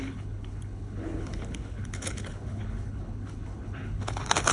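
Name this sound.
plastic bag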